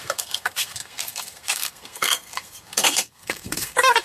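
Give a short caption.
Tile-setting work noise: a fast, dense run of scrapes, clicks and clatter from porcelain tile, plastic leveling clips and a notched trowel working thinset mortar over an uncoupling membrane.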